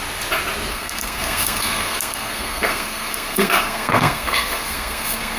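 Light scattered clicks of an airsoft gas-pistol magazine being handled and loaded with BBs, then a couple of louder knocks about three and a half seconds in as the metal magazine is set down on its cardboard box.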